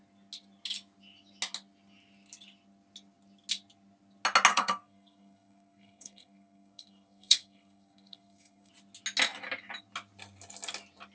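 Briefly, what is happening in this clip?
Eggs being cracked on the rim of a glass bowl and the shells set down on a plate: a series of sharp taps and clinks.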